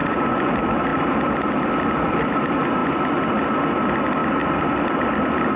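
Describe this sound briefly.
Wind rushing over the microphone and tyre noise on asphalt while descending a mountain road at about 35 km/h. It is a loud, steady rush with a thin steady whine running through it and a fine crackle on top.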